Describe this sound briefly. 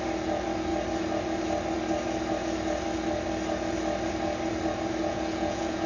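A few knocks and clinks of a metal mixing bowl and utensils.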